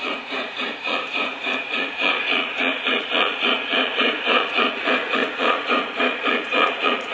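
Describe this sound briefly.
O gauge model of a Union Pacific Big Boy steam locomotive chuffing through its onboard sound system.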